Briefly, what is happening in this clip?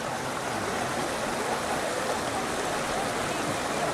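Running water rushing steadily, like a stream.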